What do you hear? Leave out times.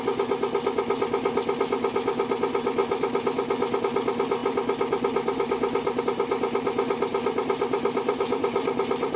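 Late-1930s McCormick-Deering single-cylinder milker vacuum pump, driven by a half-horsepower Wagner electric motor, running steadily and pulling vacuum, with a fast, even pulse from each stroke of its piston.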